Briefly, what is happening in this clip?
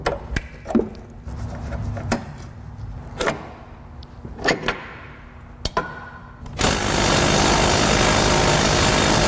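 Hand tools clicking and clanking on metal in scattered knocks while working on a car's front suspension.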